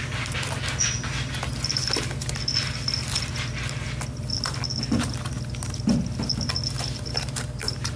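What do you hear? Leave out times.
A kitten's paws and claws scrabbling and scratching on a woven basket as it chases its own tail, with scattered light taps and rustles, over a steady low hum.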